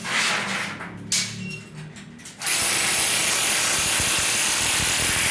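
Electric demolition hammer with a chisel bit chipping the render off a concrete wall: a few short stop-start bursts, then running continuously from a little under three seconds in.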